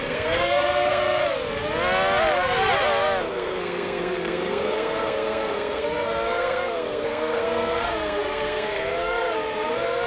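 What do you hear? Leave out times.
QAV250 FPV racing quadcopter's brushless motors and propellers whining under a 4S battery, heard from the onboard camera, the pitch constantly rising and falling with the throttle.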